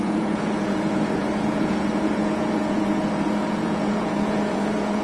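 Steady hum with a constant low tone and hiss underneath, the low tone dropping out shortly before the end.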